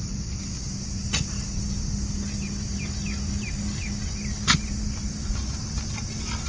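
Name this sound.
insects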